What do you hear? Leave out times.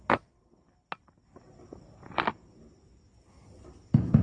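A handheld microphone being handled and knocked, its bumps played loud through a renovated 4-channel amplifier and speakers.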